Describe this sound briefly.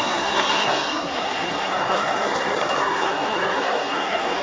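A tram rolls slowly past at close range through a curve in the tracks.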